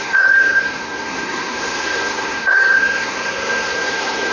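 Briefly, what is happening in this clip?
Several nitro-engined radio-controlled off-road cars run together round the track, a steady high buzz of small engines.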